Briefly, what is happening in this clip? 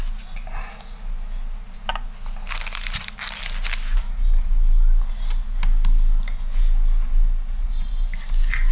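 Plastic packaging crinkling and rustling in irregular bursts, with scattered light clicks and knocks as small unboxed camera parts are handled on a table.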